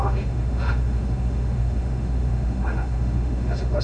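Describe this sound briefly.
Film dialogue playing from a small screen's speaker, with men's voices coming and going, over a steady low engine hum, typical of a semi truck idling.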